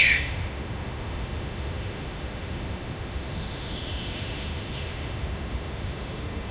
Soundscapes > Nature
Forest ambient with a birdsong (spatial)
ambient, birds, forest, nature